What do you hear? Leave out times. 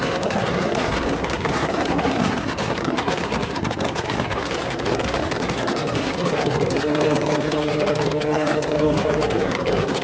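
Sport motorcycle riding at speed, heard from on the bike: heavy wind rush over the microphone with the engine's hum underneath.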